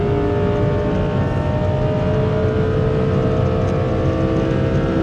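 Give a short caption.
Lamborghini Huracán Performante's naturally aspirated V10 on its stock exhaust, pulling hard at full throttle. Its pitch climbs steadily through four upshifts, each gear held longer than the last.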